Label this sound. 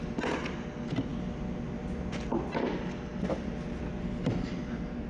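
tools on table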